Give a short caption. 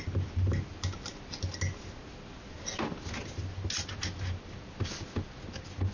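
Small parts and hand tools handled on a workbench: irregular light clicks and taps, with a faint low hum coming and going in patches.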